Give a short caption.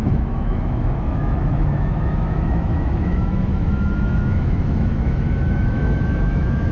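Porsche Taycan Turbo S's electric motors whining under full acceleration from about 55 to 250 km/h, heard from inside the cabin. The whine climbs slowly in pitch over a loud, steady low rumble of road and wind noise.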